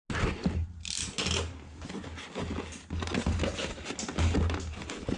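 Cardboard toy box and paper insert rustling and scraping as a hand rummages inside the box, with many small clicks, starting abruptly a moment in. A steady low hum runs underneath.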